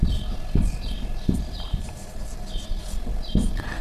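Marker pen writing on a whiteboard: a run of short squeaks from the tip, about two a second, with a few light knocks as the marker meets the board.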